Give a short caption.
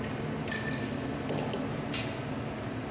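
MIG welding arc on a steel hydraulic cylinder barrel, run at 21 volts and 4.2 metres of wire a minute, giving a steady hissing crackle.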